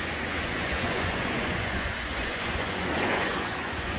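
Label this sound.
waves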